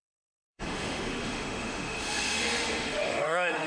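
A subway train running, a steady loud rumble that starts suddenly about a second in. A voice speaks over it near the end.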